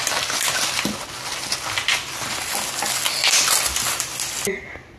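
Plastic wrapping crinkling and rustling with irregular crackles as two vinyl figures are unwrapped from black plastic bags and bubble wrap; the rustling stops about four and a half seconds in.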